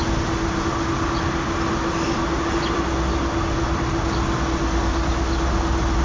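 Steady fan hum with one constant tone over a low rumble, from the cooling that runs while a Tesla Model S fast-charges at a Supercharger at about 116 kW.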